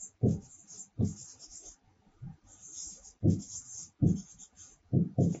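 A stylus writing out words on a pen tablet: faint, short scratching strokes, broken up by light taps of the pen tip on the surface.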